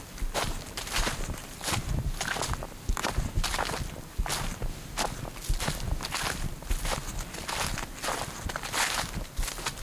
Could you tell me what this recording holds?
Walking in forest
Recorded in Northern Jutland in a small forest near Jenle Museum. I used a Sm-7b, Zoom h5 and Skylifter.
Use it for whatever you like :)
forest, footsteps